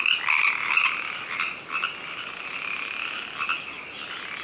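A chorus of Pacific treefrogs croaking, loud and overlapping for about the first second, then thinning to a fainter, steady background chorus with a few separate calls standing out.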